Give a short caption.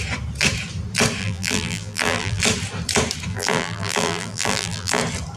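Kitchen knife slicing spring onions on a wooden cutting board.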